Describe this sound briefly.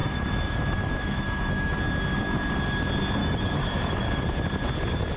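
CH-53K King Stallion heavy-lift helicopter hovering, heard from inside its cabin: steady, loud rotor and turbine noise with two high, steady whining tones running through it.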